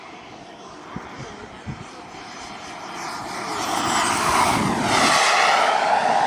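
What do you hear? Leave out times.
The model turbine jet engine of a Skymaster BAE T-45 Goshawk RC jet running in flight.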